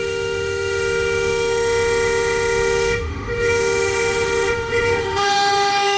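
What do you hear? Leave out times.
Several bus horns sounding together in long, overlapping held blasts.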